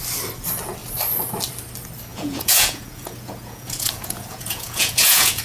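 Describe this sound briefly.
Christmas wrapping paper rustling and tearing in irregular bursts as presents are unwrapped by hand.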